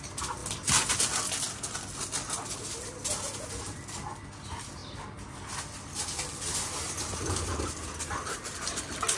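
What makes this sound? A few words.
dog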